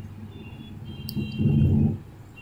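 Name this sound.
mouse click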